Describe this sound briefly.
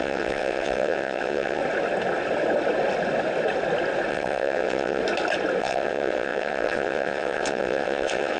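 Swimming pool heard underwater: a steady wash of water and bubble noise, with scattered sharp clicks.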